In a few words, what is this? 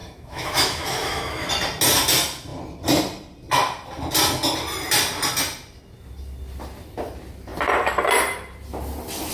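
dishes and tap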